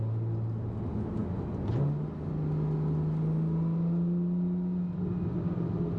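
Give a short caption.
Porsche 911 Carrera 4 GTS (991) flat-six engine heard from inside the cabin while driving. It holds a steady note.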